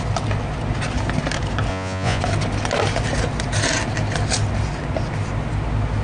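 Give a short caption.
Hands handling packaging and small objects: scattered light clicks, taps and rustles.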